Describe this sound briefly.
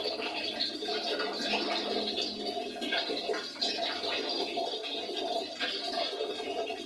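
A thin stream of tap water running steadily from a wall faucet into a basin.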